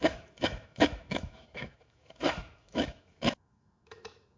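Knife chopping fresh coriander on a wooden cutting board: about nine sharp chops over three and a half seconds, then two lighter taps near the end.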